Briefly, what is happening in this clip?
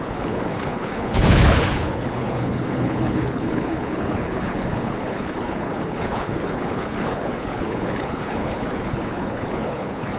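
Steady blizzard wind blowing.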